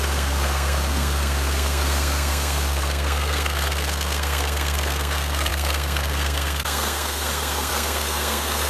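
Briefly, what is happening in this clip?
Tractor engine running while a front-mounted triple rotary steel weed brush spins against the ground, the steel bristles scraping soil and paving in a steady hiss.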